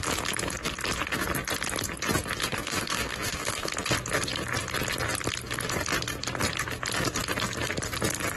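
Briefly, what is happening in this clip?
Caramel sugar syrup boiling and foaming in a saucepan, a faint steady crackle of many small bubbles popping, as it nears soft-ball stage.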